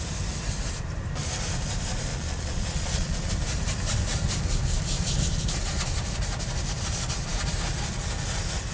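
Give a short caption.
One-inch oil-painting brush rubbing and sweeping pure white paint across the canvas in quick, repeated strokes, a steady dry scrubbing sound.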